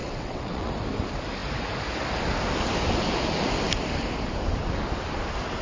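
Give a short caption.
Small sea waves breaking and washing up a pebbly shore, with wind rumbling on the microphone.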